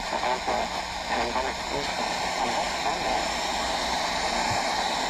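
FM radio static: a steady hiss from a weakly received station, with a man's voice talking faintly under it for about the first half, then the static alone.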